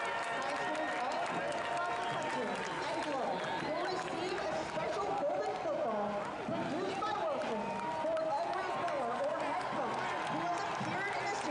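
A large stadium crowd: many voices talking and calling out at once, loud and continuous, with no single voice standing out.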